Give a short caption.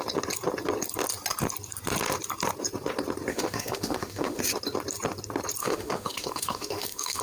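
Soft dry clay crumbled and crushed between fingers, a dense, continuous crunching crackle.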